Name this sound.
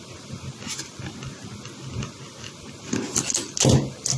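coloured pencil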